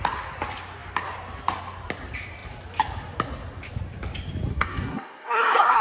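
Pickleball paddles striking the plastic ball in a fast rally at the net: sharp pops about two a second. About four and a half seconds in, spectators break into cheers and shouts.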